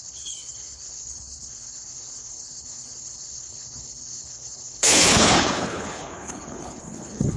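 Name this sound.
rifle shot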